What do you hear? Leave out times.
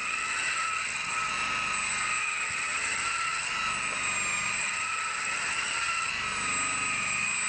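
Electric rotary polisher with a wool buffing pad running at a higher speed, a steady high motor whine as it buffs compound into oxidized fiberglass.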